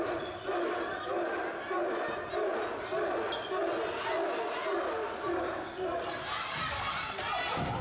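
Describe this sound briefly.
Basketball dribbling on a hardwood gym floor, under many voices of team supporters chanting in unison in a steady, repeating rhythm in a large gymnasium.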